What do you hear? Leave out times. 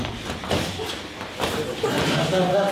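Boxing gloves landing punches in a series of sharp smacks and thuds, with people's voices in between.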